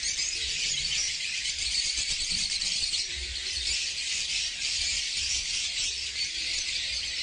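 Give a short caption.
Many caged Fischer's lovebirds calling at once: a dense, steady chatter of high-pitched calls with no break.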